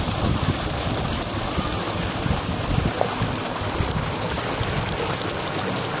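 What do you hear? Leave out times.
Mountain stream flowing over rocks in a steady rush, with water splashing past a boulder.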